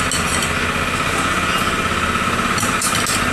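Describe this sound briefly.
A few light, scattered clicks and taps of a kitchen knife against a cutting board and bowl as fruit is cut, over a steady low hum.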